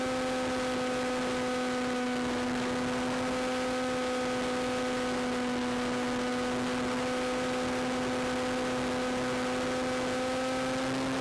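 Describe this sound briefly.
Electric motor and propeller of a Tidewater RC seaplane in flight, heard close from a camera on board.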